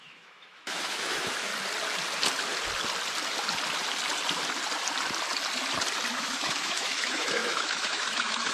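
Small mountain stream running over rocks, a steady rush of water that cuts in abruptly about a second in.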